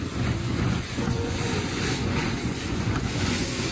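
Snow and ice sliding and scraping down the outside of a tarp shelter roof as the tarp is pushed up from inside with a roof snow brush, a steady rushing hiss with the tarp rustling. One sharp tap a little after three seconds in.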